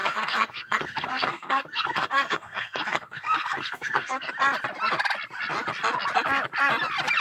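A mixed flock of domestic geese, ducks and turkeys calling over one another at feeding time: many short overlapping honks and calls in a dense, constant chatter.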